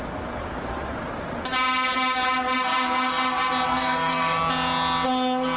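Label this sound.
air horn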